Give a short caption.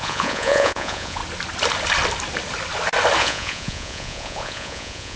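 Swimming-pool water splashing and sloshing, with several louder splashes.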